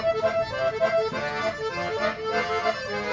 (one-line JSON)
{"title": "Moris, Saint-Gilles, Belgique - Accordionist in the tram 97", "date": "2022-03-26 16:30:00", "description": "Accordéoniste dans le tram 97.\nTech Note : Ambeo Smart Headset binaural → iPhone, listen with headphones.", "latitude": "50.82", "longitude": "4.35", "altitude": "79", "timezone": "Europe/Brussels"}